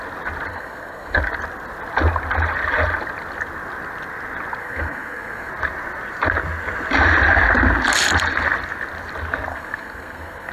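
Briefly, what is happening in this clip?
Whitewash rushing and splashing against a surfboard and the action camera mounted on its nose as the board rides a broken wave.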